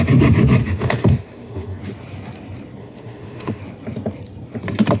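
A small blade scraping shavings off a wax crayon in quick, scratchy strokes for about the first second, then a few light clicks and taps.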